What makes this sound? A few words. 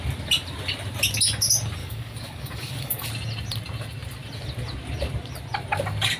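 lovebird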